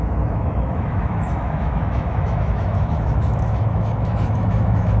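Footsteps crunching on a gravel path over a steady low rumble. The crunching grows clearer in the second half.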